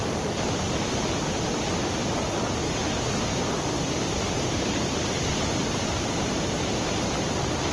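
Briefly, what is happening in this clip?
Steady rush of wind over the microphone of a motorcycle riding at highway speed, about 85 to 110 km/h in sixth gear, loud enough to bury the engine note.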